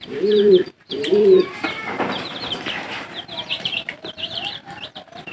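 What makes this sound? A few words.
pigeon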